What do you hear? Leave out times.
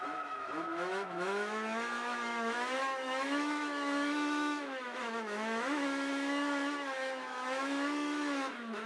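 Toyota AE86 Corolla's four-cylinder engine heard from inside the cabin while drifting, revs rising and falling again and again as the throttle is blipped and the gears change.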